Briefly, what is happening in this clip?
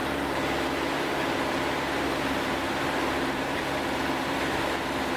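Hürlimann D70 tractor's diesel engine running steadily under way at an even speed.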